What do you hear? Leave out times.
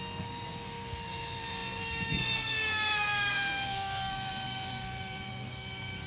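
Electric motor and propeller of a small radio-controlled delta-wing plane whining in flight.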